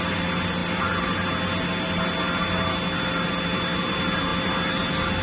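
Steady hum of forging-line machinery with a thin, constant high whine on top; the forging hammer does not strike.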